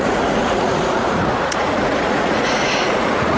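Road traffic: a car passing on the road alongside, a steady rush of engine and tyre noise. One sharp click a little over one and a half seconds in.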